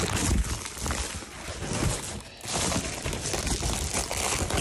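Packing wrap being pulled off and crumpled by hand: irregular crinkling and rustling that swells and fades, with the loudest stretches at the start and again near the end.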